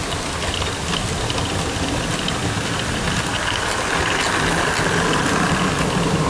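Model steam locomotive and coaches running past on model railway track: a steady electric-motor whirr and hum with the light clicking of small wheels over rail joints, getting louder about halfway through as the train comes close.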